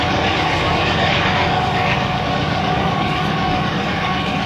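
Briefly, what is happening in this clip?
Union Pacific diesel locomotive, the rear distributed-power unit of a freight train, working under power as it pulls away.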